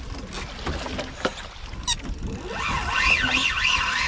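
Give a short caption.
Wind buffeting the microphone on an open boat.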